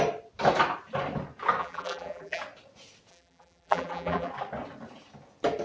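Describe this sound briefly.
Baby bottles being washed by hand at a kitchen sink: water splashing and plastic and glass knocking in irregular bursts.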